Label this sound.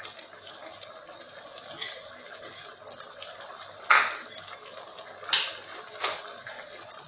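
simmering pot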